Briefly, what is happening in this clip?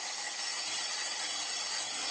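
Angle grinder with a 100 mm carbide-tipped circular saw blade, mounted on a CNC router, running at speed and cutting through aluminium plate under coolant: a steady high whine over a hiss.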